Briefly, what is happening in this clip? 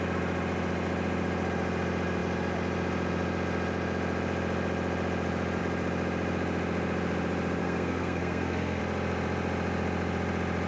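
Popopô riverboat's diesel engine running at a steady speed, over the rush of water churned up by the boat.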